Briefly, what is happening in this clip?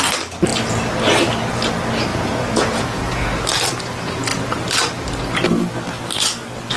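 Crunchy food being bitten and chewed close to the microphone, a string of sharp irregular crunches with a faint steady hum underneath.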